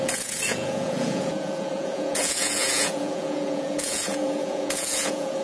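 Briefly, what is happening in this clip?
Stick (shielded metal arc) welding on steel bar stock.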